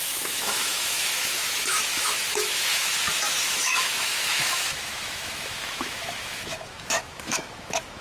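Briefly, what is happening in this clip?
Minced meat sizzling as it fries in a steel wok, with a utensil clicking and scraping against the pan as it is stirred.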